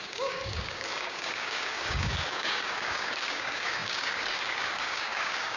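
Audience applauding, faint and steady.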